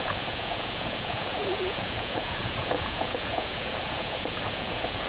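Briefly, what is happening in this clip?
Underwater background noise recorded by a camera in its housing during a freedive: a steady hiss with scattered sharp clicks and crackles.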